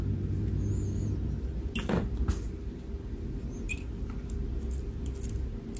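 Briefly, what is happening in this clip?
Lock pick clicking and scraping against the pins inside a Mul-T-Lock Junior cylinder held under a tension bar: scattered light metallic clicks.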